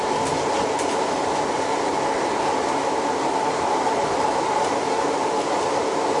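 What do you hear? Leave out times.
Metre-gauge electric train running steadily, heard from the driver's cab, with a steady whine over the rolling noise.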